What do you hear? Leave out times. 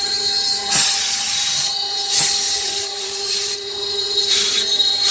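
CNC router spindle whining at a steady pitch while its bit cuts into MDF, with the cutting hiss swelling and fading as the bit moves along the cut. A few sharp clicks come through.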